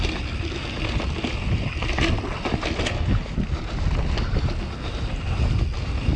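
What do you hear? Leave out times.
Wind buffeting the microphone of a mountain bike's on-board camera, with knobby tyres rolling over a dirt trail and the bike knocking and rattling over bumps on a fast descent.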